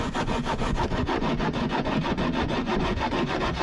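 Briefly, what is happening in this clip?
Corded power saw running steadily as it cuts through wooden board siding, its pitch wavering a little under load.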